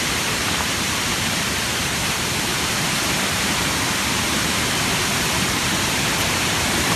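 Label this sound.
flowing water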